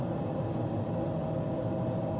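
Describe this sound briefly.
Steady cabin noise of a Boeing 777-200LR climbing out: its General Electric GE90 engines and the rush of air past the fuselage. A faint engine tone wavers slowly up and down through it.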